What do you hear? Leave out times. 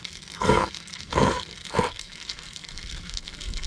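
Person slurping instant ramen noodles with chopsticks: a softer breathy rush.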